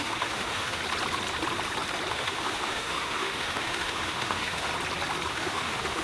Soundscapes > Nature
River/Creek Water Ambience
Sorry for the handling noises at the start and end of the clip! This clip was recorded with a Zoom H1N microphone. There are a few different bird calls through the clip, but of course the focus is the creek. This is specifically the sound of a tiny little waterfall, but hopefully it has many diverse water-based uses.
Creek, Bubbling, Birds, Water, Stream, Brook, River